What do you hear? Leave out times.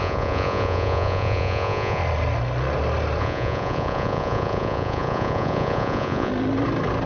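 Enduro dirt-bike engine heard close up from the rider's own bike.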